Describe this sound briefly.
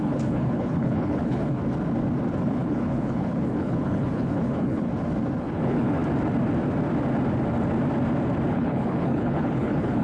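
Steady cabin noise inside a Boeing 737-700 at cruise: an even rush with a low drone underneath, shifting slightly in level a few times.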